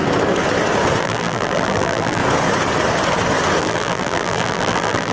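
Model train running past at close range: the steady sound of its cars' wheels rolling on the track.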